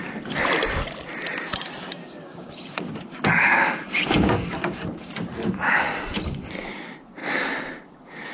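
Heavy breathing in short bursts, about one a second, from an angler straining to land a hooked salmon. Under it are light clicks and knocks from the spinning reel and the small boat.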